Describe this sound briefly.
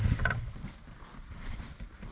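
Old iron gate swung open with a squealing hinge.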